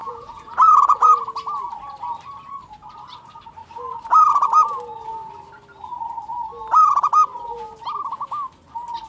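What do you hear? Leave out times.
Zebra dove (local perkutut) singing without pause: phrases of quick rolling coos.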